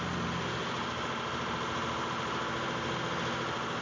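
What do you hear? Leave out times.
Volvo EC210B excavator's diesel engine running steadily while the machine slews round on a lowbed trailer.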